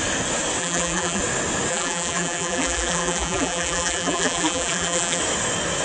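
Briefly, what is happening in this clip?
Steady hiss of the gas flame from a burner on top of a gas cylinder, heating an aluminium pot of boiling noodles.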